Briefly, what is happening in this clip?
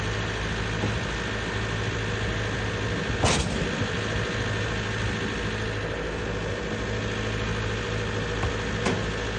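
Diesel tractor engine idling steadily. Three sharp wooden knocks.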